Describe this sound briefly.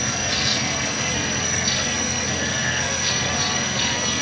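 Outdoor ambience.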